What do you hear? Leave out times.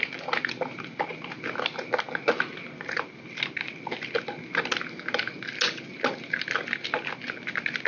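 Soaked, softened white soap bar squeezed and kneaded by wet hands in a basin of soapy water: wet squishing with many small, irregular crackling pops.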